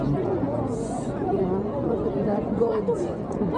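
Chatter of several people talking at once in a crowd, voices overlapping without a break.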